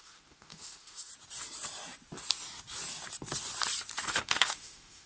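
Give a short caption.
A sheet of A5 copy paper being folded and creased by hand into a paper airplane: irregular rustling and crinkling with sharp crackles as folds are pressed flat, broken by a couple of quieter pauses.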